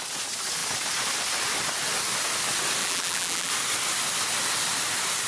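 Waterfall rushing, a steady, even noise of falling water that grows louder over about the first two seconds and then holds.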